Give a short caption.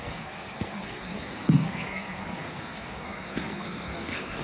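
Insects making a steady, high-pitched drone.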